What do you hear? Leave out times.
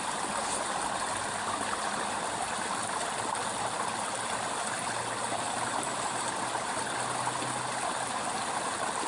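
Small, shallow stream running over stones in a narrow channel: a steady rushing, babbling flow.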